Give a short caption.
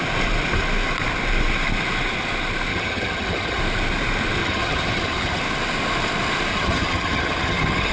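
Steady rush of the flood-swollen river's whitewater around a kayak running rapids.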